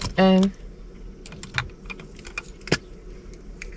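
Small clicks and taps of cosmetic items being handled in a makeup bag, with one sharper click about three seconds in.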